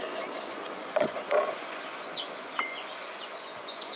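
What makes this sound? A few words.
tabletop knock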